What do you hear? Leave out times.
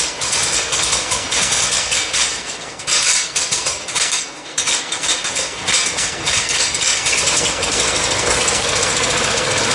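Fordson Major E27N's four-cylinder side-valve engine starting on its newly fitted distributor and battery-coil ignition.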